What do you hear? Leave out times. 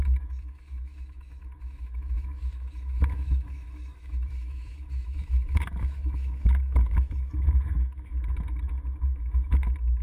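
Wind buffeting a bicycle-mounted camera's microphone as the bike rolls down a rough dirt road, with knocks and rattles from the bike jolting over bumps.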